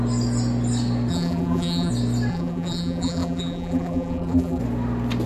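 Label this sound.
hum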